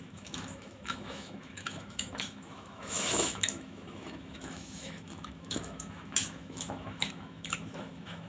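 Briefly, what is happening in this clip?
Close-miked eating of homemade flour noodles.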